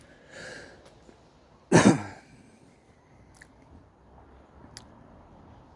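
A person coughing once, short and sharp, about two seconds in, with a few faint ticks later on.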